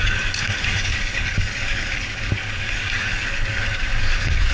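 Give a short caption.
Specialized Stumpjumper mountain bike descending a rough, muddy dirt trail. Its tyres keep up a steady rumble over the ground, while the frame and chain give off scattered sharp knocks and rattles from bumps in the trail.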